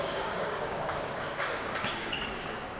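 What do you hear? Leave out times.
Table tennis ball hit back and forth by rackets and bouncing on the table in a rally: a quick, irregular series of sharp pings, each ringing briefly.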